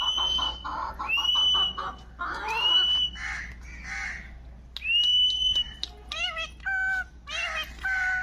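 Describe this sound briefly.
A parakeet calling over and over.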